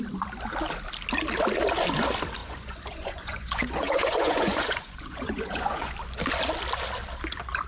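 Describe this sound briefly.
Kayak paddle strokes.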